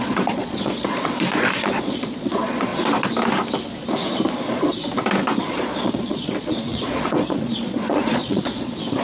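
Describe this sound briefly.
A car's power cable being fed and pulled through under the seat and along the plastic door-sill trim by hand: continuous rustling and scraping of the cable, broken by irregular sharp clicks and knocks against the trim.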